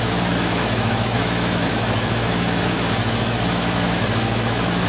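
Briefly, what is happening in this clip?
Arc welding on a tractor roller: a steady hiss from the arc over a constant low machine hum.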